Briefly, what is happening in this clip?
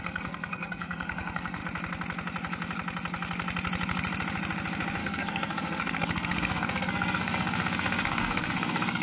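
A two-wheel hand tractor's single-cylinder diesel engine running steadily with an even, rapid beat, growing louder as it works through the flooded paddy.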